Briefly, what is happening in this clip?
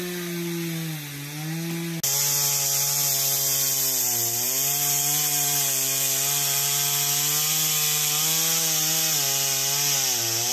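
Chainsaw cutting fallen branches.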